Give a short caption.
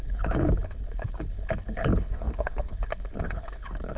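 Underwater sound picked up by a camera mounted on a speargun: a steady low rush of water with frequent clicks and crackles.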